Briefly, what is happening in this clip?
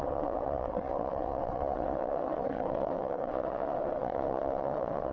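Skateboard wheels rolling fast down an asphalt road, a steady rolling noise.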